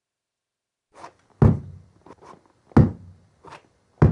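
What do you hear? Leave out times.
Footsteps of a person walking with a prosthetic leg, in an uneven limping rhythm: a heavy thunk.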